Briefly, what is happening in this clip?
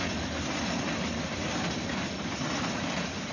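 Freight train tank cars rolling past at close range: a steady rumble and rattle of steel wheels on rail, with repeated clacks of wheels crossing rail joints.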